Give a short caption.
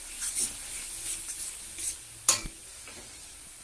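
Metal spatula scraping and stirring through a spiced onion-tomato masala in a metal kadai: a run of scraping strokes.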